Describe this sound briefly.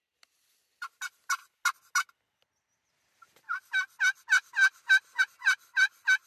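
Turkey yelping: a run of five loud yelps, a short pause.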